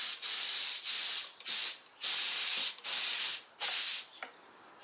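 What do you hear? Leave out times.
Compressed-air paint spray gun hissing in many short bursts as the trigger is squeezed and released, laying on a first coat of paint.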